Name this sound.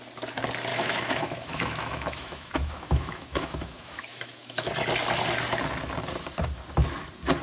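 sponge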